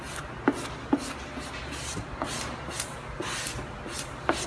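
A squeegee rubbing over the transfer tape of a wet-applied vinyl stripe on a motorcycle's hood panel, in a series of short, irregular strokes. A low, steady hum runs beneath.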